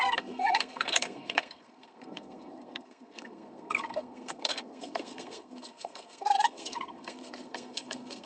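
Gloved hands tossing noodles and seafood in a cooking pot: soft rustling and many small clicks, with a few short high squeaks in the first second or so and again about four and six and a half seconds in.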